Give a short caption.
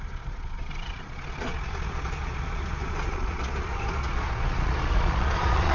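Kubota L5018 50-horsepower diesel tractor running under load as its front dozer blade pushes soil to level a rice paddy.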